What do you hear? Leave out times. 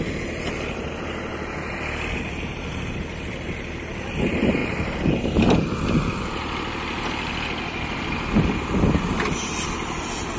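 Eicher tractor's diesel engine running steadily while it powers a backhoe loader.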